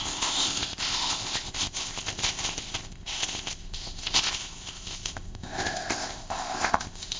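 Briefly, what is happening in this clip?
Dry, paste-coated floral foam being crumbled and crushed by hand: dense, irregular crunching and crackling.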